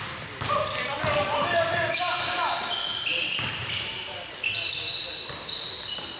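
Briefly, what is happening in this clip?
Basketball game on a hardwood gym court: the ball bouncing and knocking, short high sneaker squeaks, and players calling out across the court.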